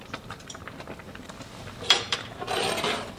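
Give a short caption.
Kitchen handling noises: small clicks and clinks of utensils and cookware.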